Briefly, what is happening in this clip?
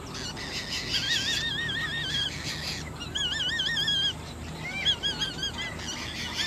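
Little egret chicks calling from the nest: repeated bursts of quick, wavering, nasal calls, over a steady low hum.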